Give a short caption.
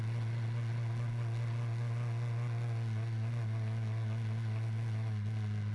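Honda Dax 70's small four-stroke single-cylinder engine running steadily at cruising throttle, heard from on board.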